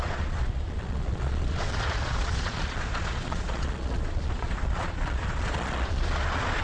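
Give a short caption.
Wind buffeting an action camera's microphone during a fast ski descent, a constant low rumble.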